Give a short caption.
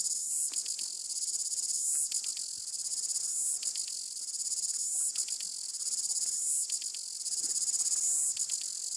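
Cicada singing on a tree trunk: a loud, high-pitched buzz with stretches of rapid pulsing.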